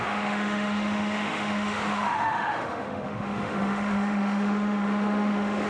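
Volvo 940 doing donuts: the engine is held at high steady revs while the rear tyres spin and screech on asphalt. About three seconds in the revs ease off briefly, then climb back.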